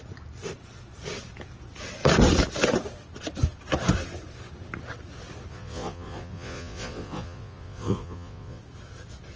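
Scratching and rustling against a cardboard box as a cat scuffles with a hand inside it, with the loudest scuffle about two and a half seconds in and lighter scattered scratches after.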